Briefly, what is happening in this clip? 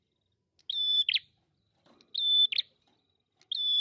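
Ashy tailorbird (red-headed prenjak) calling.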